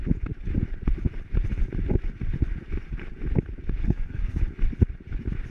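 Dog running over dry fallen leaves, heard through a GoPro strapped to its back: quick, uneven thuds of paws and of the jostling camera mount, over a steady rustle of leaves.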